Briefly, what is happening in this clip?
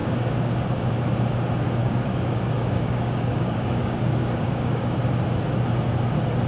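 Shinkansen train's cabin noise as it slows along the platform coming into a station: a steady rumble with a constant low hum.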